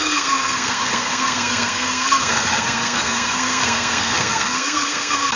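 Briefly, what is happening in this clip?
Parkside wood lathe's electric motor running with a faint, steady whir.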